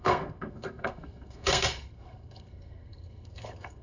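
Plastic clicks and knocks from handling a food processor's lid and bowl: a sharp knock about a quarter second in, a few light clicks, and a louder short clatter near two seconds in.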